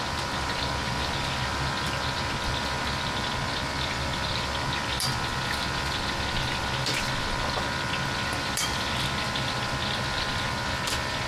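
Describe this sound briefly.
Oil heating in a wok on a commercial gas range, sizzling steadily over a low rumble, with scattered sharp clicks from metal bowls and utensils being handled.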